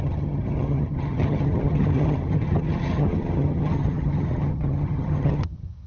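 Strong wind buffeting the microphone, a loud rumbling rush; it cuts off suddenly about five and a half seconds in, leaving a much quieter background.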